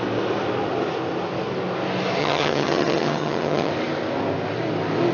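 Sportsman dirt-track race cars' engines running hard at racing speed as the cars go by, a steady, continuous engine sound with no single pass standing out.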